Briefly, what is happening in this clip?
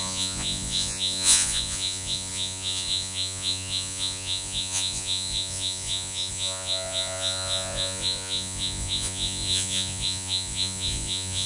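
Garden ambience: a rapid, steady train of high-pitched chirps runs throughout, with a couple of lower bird calls and a few sharp clicks from handling.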